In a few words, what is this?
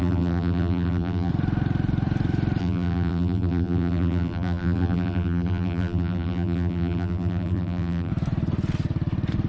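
engine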